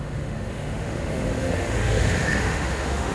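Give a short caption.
A rotary snowplow's engine runs steadily while cars, a bus and trucks pass close by on the snowy road.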